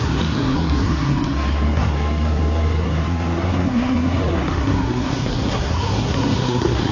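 Several demolition derby cars' engines running and revving at once, their pitches rising and falling over a steady low rumble.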